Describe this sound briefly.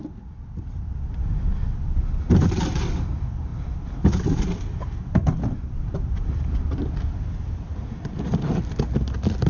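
Cardboard box and plastic-bagged brake parts being handled and unpacked: repeated rustling, crinkling and small knocks over a steady low rumble.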